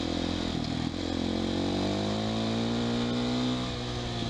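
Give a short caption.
Yamaha YZ450F single-cylinder four-stroke dirt bike engine running under load, revving up and falling back through several gear changes.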